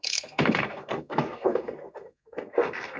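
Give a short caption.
Clear plastic packaging being handled and pulled apart: a quick run of crisp clicks, a short pause.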